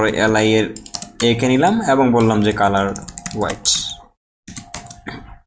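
Typing on a computer keyboard: a run of separate keystroke clicks that stand alone in the last two seconds. A man's voice talks over the first half.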